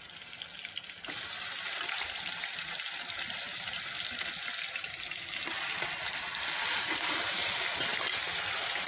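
Yogurt-and-lemon marinated chicken sizzling in hot butter and oil in a wok. The sizzle jumps louder about a second in as the first pieces land, and grows again later as more chicken goes in.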